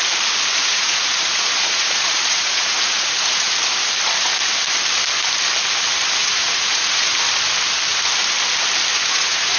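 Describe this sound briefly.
Steady rain falling, an even hiss with occasional sharper drop ticks.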